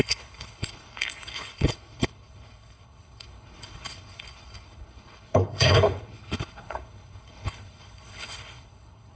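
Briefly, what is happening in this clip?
A cast metal axe and a metal ingot being handled and set down on a wooden bench.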